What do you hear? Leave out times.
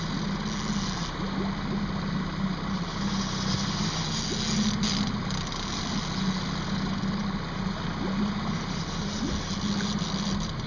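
Outboard motor idling steadily at the stern of a small fishing boat, a low even hum. Gusts of wind hit the microphone now and then.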